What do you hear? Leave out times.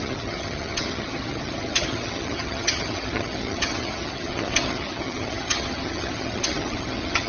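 Komatsu hydraulic excavator's diesel engine running with a steady low drone as it digs sand and loads a dump truck.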